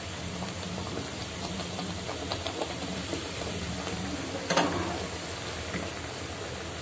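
Meethi puris deep-frying in hot oil in a kadhai: a steady sizzle, with a few light clicks and one sharper click about four and a half seconds in as a slotted spoon turns them.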